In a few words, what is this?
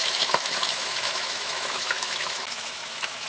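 deep frying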